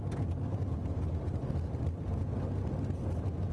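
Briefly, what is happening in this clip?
Steady engine and tyre drone inside the cabin of a manual Subaru cruising on a dirt road, with a few faint ticks scattered through it.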